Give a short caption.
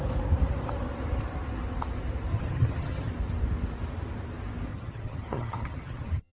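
Low steady background rumble with a faint steady high tone above it.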